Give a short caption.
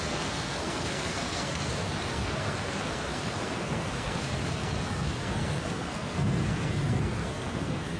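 Rain falling steadily with low rolls of thunder.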